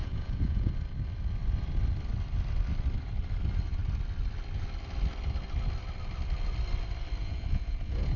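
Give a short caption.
Two-stroke motorized-bicycle engine, freshly broken in and running on 40:1 gas-oil mix, running under way.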